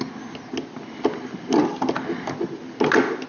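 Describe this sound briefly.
Scattered small clicks and taps of a screwdriver and a small screw being worked into a plastic model-car suspension mount, with light handling rustle of the plastic parts.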